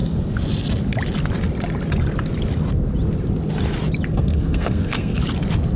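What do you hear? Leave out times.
Scattered clicks and knocks of stones underfoot as someone in rubber boots walks and searches over stony mud, over a steady low rumble.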